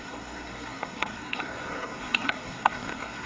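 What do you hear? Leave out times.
Buck Vantage Pro folding knife handled and worked open and shut: a string of small clicks and taps.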